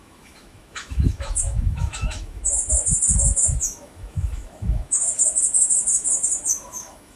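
A small bird's high, rapid trill, heard twice, each time for about a second and a half. Under it come irregular low rumbling bumps.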